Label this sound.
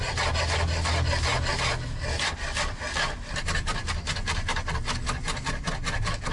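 knife chopping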